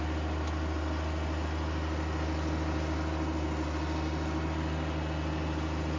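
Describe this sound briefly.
Skid steer loader's diesel engine running steadily while the machine pushes a pig pen across the ground.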